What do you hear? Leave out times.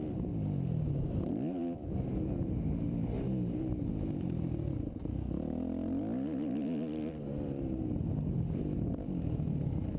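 Yamaha motocross bike's engine revving hard, its pitch climbing and dropping again and again as the throttle opens and shuts and the gears change around the track. It is picked up through a vented GoPro back, so the engine comes through rawer than through a sealed housing.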